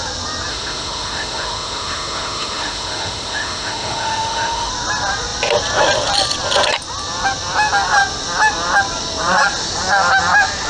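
Geese honking in a run of short calls, several a second, starting about seven and a half seconds in. Just before that, a few sharp knocks, the loudest about six and a half seconds in.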